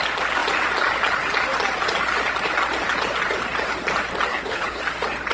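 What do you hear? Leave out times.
A congregation applauding.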